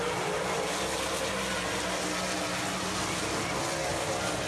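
Several sprint car V8 engines running hard together in a steady, loud drone, their notes wavering as the cars pass.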